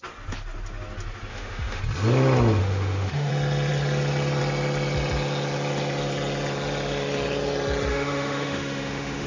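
McLaren 720S twin-turbo V8 starting up: about two seconds of starter cranking, a quick rev flare as it catches, then a steady fast idle that eases down slightly near the end.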